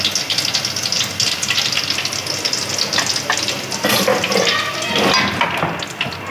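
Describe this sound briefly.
Hot oil sizzling and crackling as egg-coated chicken pieces deep-fry in a metal wok.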